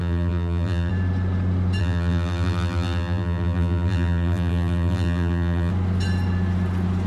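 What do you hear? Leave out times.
FL9 diesel locomotive approaching with its engine running in a steady low hum.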